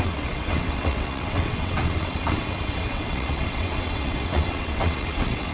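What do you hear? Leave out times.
14-series passenger coaches rolling past as the train pulls out of the station, with a low rumble and irregular clicks of wheels crossing rail joints.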